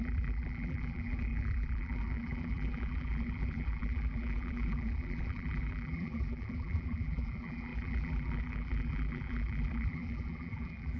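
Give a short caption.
Radio-controlled truck driving over a tiled floor, heard from a camera mounted on it: a loud, steady rumble of its motor, gears and wheels with a higher whine on top, easing briefly now and then.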